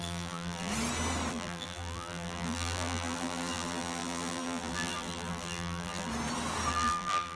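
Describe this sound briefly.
Heavy-equipment engine running.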